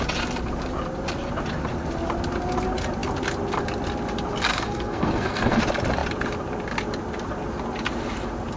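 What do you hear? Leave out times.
A car driving slowly on a town road: steady engine and road noise, with the engine pitch slowly rising and falling and a few light clicks and rattles.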